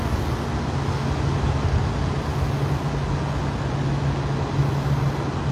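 Jet ski engines droning steadily, a constant low hum over a steady hiss.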